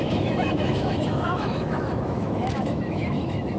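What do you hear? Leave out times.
Steady road noise inside a moving car's cabin.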